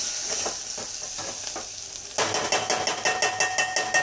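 Onions and spices sizzling in a pot as a steel ladle stirs them. About halfway in, the ladle starts scraping and knocking rapidly against the metal pot, about five ringing strokes a second.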